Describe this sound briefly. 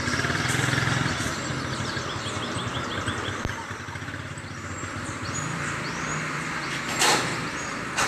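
Outdoor ambience of small birds chirping over a low background rumble.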